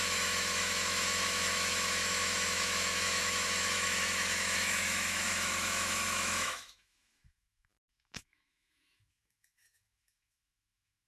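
Portable tyre-inflator air compressor running steadily and loudly, together with the LEGO pneumatic inline-three engine it drives. It is switched off about six and a half seconds in and the sound stops suddenly, followed by a few light knocks and one sharp click.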